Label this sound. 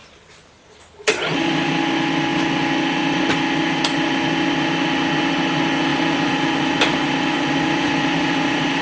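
resurfacing machine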